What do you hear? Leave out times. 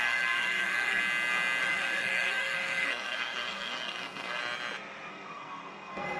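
AC TIG welding arc on magnesium from a Miller Multimatic 220 AC/DC, set to 120 Hz AC frequency and 80 amps, giving a steady, high, even buzz.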